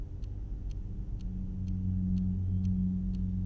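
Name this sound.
hum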